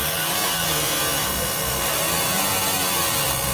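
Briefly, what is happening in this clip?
Laser marking machine engraving a brass plate in relief: a steady buzzing hiss with a constant hum. Tones sweep up and down over and over as the beam traces the pattern.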